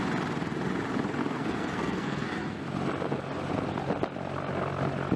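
Sikorsky CH-53 heavy-lift helicopter's rotors and turbine engines running steadily. The sound changes about two and a half seconds in to a low, close helicopter in flight, with a more choppy rotor beat.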